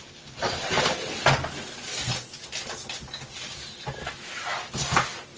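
Scattered soft scuffs and rustles of a large washable rug being shifted across a wood floor, with a few dull thuds.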